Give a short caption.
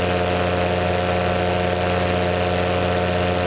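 Ultralight aircraft engine running steadily in flight, a constant hum whose pitch does not change.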